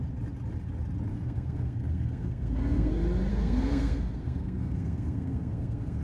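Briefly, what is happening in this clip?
Car engines running.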